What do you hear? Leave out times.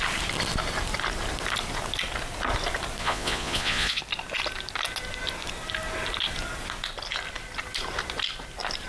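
Close-up chewing of pork: crunching bites, smacking and many short sharp mouth clicks, one after another.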